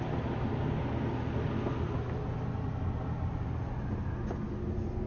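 A steady low hum of machinery with a few faint clicks.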